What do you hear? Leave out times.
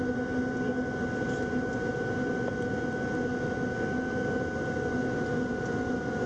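Flight-deck noise of an Antonov An-225 Mriya on final approach: a steady rush of airflow and the drone of its six D-18T turbofan engines, with a hum running through it that sinks slowly in pitch.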